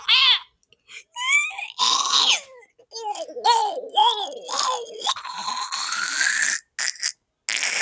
Speech > Solo speech
dude, idk im trying to make some baby vomiting or some disgusting sounds also there were no babies included in this recording
baby, vomiting